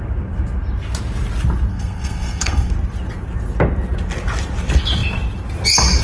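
Two kittens play-fighting on artificial grass: soft scattered scuffs and rustles of paws and bodies, with a brief loud high-pitched squeak about six seconds in.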